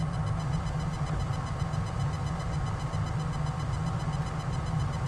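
A steady electrical hum and buzz that starts abruptly a moment in and holds unchanged, low and strong with a thin high whine above it.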